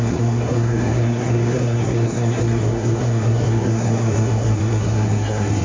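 Light propeller airplane's engine droning steadily, heard inside the cockpit on final approach to landing; the engine note drops a little about five and a half seconds in as power is brought back for touchdown.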